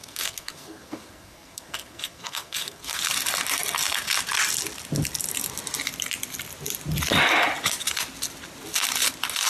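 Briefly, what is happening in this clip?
Gold glitter slime stretched thin and pinched between fingertips, making irregular crackling and popping clicks in clusters, with short quieter pauses.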